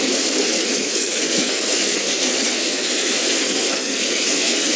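A swollen, flooded river rushing over and between boulders in rapids: a steady, unbroken rush of water.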